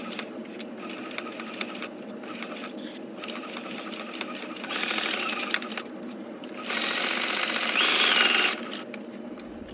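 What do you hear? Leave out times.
Brother XR3140 computerized sewing machine running faintly as it stitches a seam through two layers of fabric, with quick ticking from the needle strokes.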